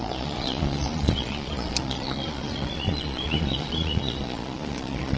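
Outdoor street ambience: a steady low rumble of traffic and wind, with a quick run of short high bird chirps about halfway through.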